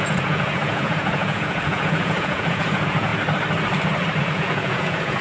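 Steady low background hum, even and unchanging throughout.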